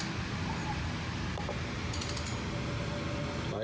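A few faint mechanical clicks and short runs of quick ticks, with one sharper click, as the engine's crankshaft is turned by hand to bring the intake valves round to closed before the carbon on the back of the valves is cleaned.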